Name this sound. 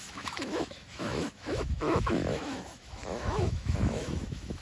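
rubber boots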